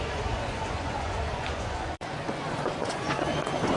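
Steady field-microphone ambience of an empty cricket ground, then, after a cut, a sharp crack of a cricket bat striking the ball about three and a half seconds in, with a lighter knock just before it.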